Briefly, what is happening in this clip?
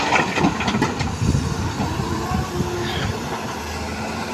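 A Volvo crawler excavator's diesel engine runs steadily under hydraulic load while it digs and loads. Loud clattering of rock and soil against the steel bucket and the tipper body comes in several bursts.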